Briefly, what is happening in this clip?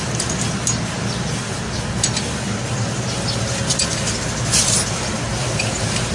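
Steel ring spanner clicking and clinking on a 14 mm nut and the steering knuckle as the nut on the king pin's lock pin is tightened, in scattered taps.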